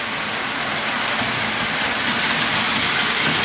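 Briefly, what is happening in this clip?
Märklin model freight train running past on the layout's track.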